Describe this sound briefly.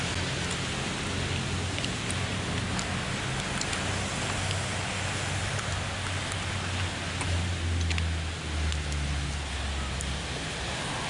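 Automatic scooter's engine running on the move, its pitch rising and falling with the throttle, under wind and road noise.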